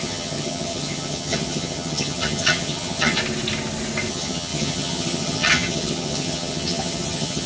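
Tea trickling from a steel saucepan through a strainer into cups, followed by a few sharp clinks of the strainer and cups at about two and a half, three and five and a half seconds in. A steady low hum runs underneath.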